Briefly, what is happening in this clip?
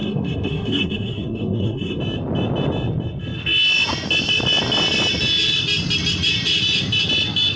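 A group of Royal Enfield motorcycles riding together, engines running with wind on the microphone.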